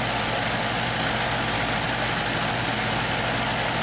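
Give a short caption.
Outdoor R-410A air-conditioning condensing unit running: a steady hum from the compressor under the even rush of the condenser fan.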